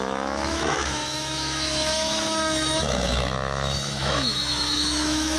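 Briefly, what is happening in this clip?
Blade 700X electric RC helicopter in aerobatic flight.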